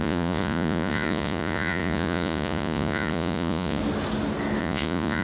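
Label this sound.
crow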